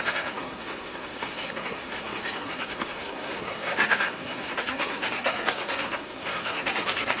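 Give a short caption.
Surgical scrub brush scrubbing soapy skin of the fingers, hands and forearms: faint, rapid scratching strokes in several bursts.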